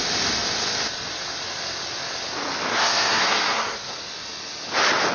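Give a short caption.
Steady rush of wind noise on the microphone of a moving small motorcycle, with the engine running faintly underneath.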